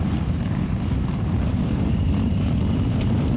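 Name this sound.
motorcycles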